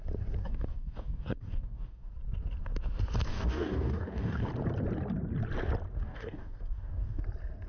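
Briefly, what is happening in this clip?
Muffled underwater rumble and gurgling from an action camera held under the sea while snorkeling.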